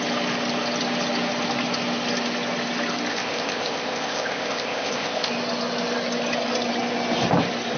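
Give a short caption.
Water running and splashing steadily through an aquarium refugium and sump's overflow pipes and filter socks, over a steady pump hum. Two short knocks break through.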